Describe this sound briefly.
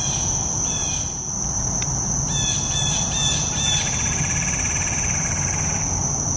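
Insect chorus: a steady high-pitched drone over a low background rumble.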